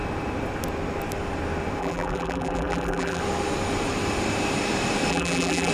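Steady whine and rumble of jet aircraft turbines running at the airport: several constant high tones over a broad rush, growing slightly louder toward the end.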